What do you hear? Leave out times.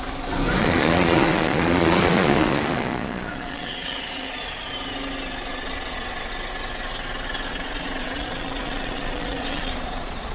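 Scania G400's 400 bhp turbocharged diesel engine idling steadily.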